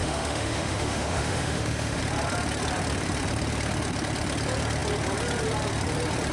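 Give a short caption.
Small vintage Allis-Chalmers tractor's four-cylinder engine idling steadily.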